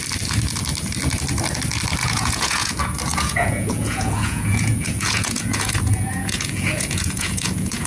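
Plastic seasoning sachets crinkling as they are torn open and shaken out. The crackles run in a dense string for about the first three seconds, then come more sparsely.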